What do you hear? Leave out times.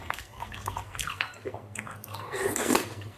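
Close-miked eating sounds: a person chewing and slurping spicy ramen noodles with kimchi. Dense, quick wet clicks and crunches run throughout, with a few longer, louder slurps.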